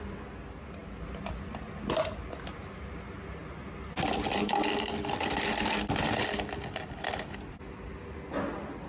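Ice cubes poured from a plastic bag into a plastic cup, clattering densely for about two and a half seconds. There is a single sharp click a little before the ice goes in.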